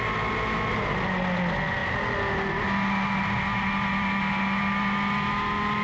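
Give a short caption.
Superkart's two-stroke racing engine running at high revs, heard onboard over a heavy low rumble.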